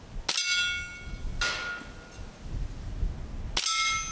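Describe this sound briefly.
CO2 gas-blowback airsoft Desert Eagle firing about fifteen single shots, each a sharp crack, several with a short metallic ring.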